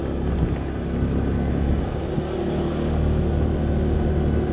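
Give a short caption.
Honda automatic scooter running as it is ridden along a road.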